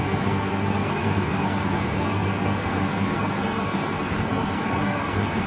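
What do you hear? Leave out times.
Ultrasonic cleaning tank running with its water circulation pump: a steady hiss of churning water and motor hum under several high, steady whining tones.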